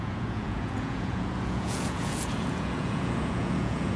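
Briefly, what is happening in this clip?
Steady low hum of road traffic.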